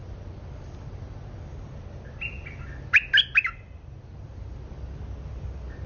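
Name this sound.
bulbul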